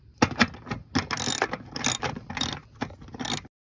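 Socket ratchet wrench clicking in quick bursts, several back-and-forth strokes, as a bolt on a metal mounting bracket is tightened down. The sound cuts off abruptly near the end.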